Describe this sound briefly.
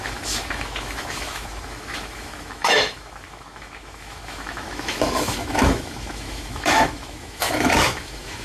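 Metal cookware clattering against an aluminium cooking pot.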